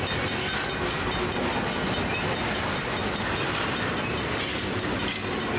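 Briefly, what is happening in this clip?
Double-stack intermodal container cars of a freight train rolling past close by: a steady rumble and rattle of steel wheels on rail.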